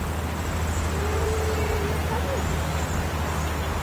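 Steady outdoor background of a low hum and an even hiss. Over it runs a faint, thin high-pitched trill, and there are a couple of faint drawn-out low calls about a second in and again around two and a half seconds.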